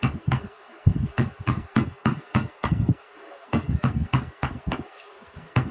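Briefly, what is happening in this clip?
Wood-carving chisel being struck to cut into carved wood.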